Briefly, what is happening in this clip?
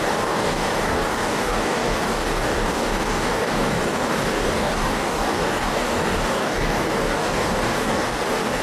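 Steady rushing of churning water, the wake foaming behind a moving ship's stern.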